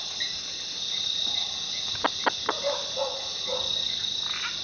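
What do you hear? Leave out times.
Night insect chorus of crickets.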